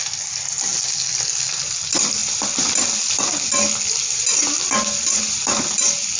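Chopped onions and green chillies sizzling in hot oil in a metal kadai, with a spatula scraping and knocking against the pan as they are stirred, in quick strokes about two or three a second from about one and a half seconds in.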